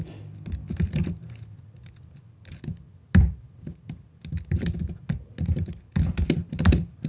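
Typing on a computer keyboard in irregular runs of key clicks, pausing briefly before one louder knock about three seconds in, then picking up again.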